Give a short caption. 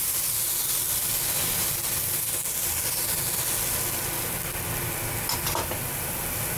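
Rice-flour and coconut-milk hopper batter sizzling in a hot hopper pan: a steady hiss.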